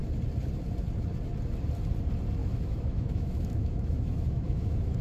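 Steady low road rumble heard inside a car's cabin as it drives at about 40 mph on a snow-covered highway, its tyres and engine running evenly.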